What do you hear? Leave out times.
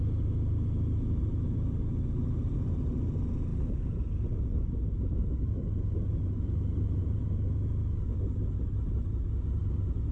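Honda VFR1200's V4 engine running steadily at low speed, a continuous low rumble without revving.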